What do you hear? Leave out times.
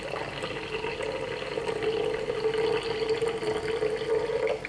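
Milk pouring from a steel pan into a narrow-necked vacuum flask: a steady stream of liquid whose ringing pitch rises slowly as the flask fills.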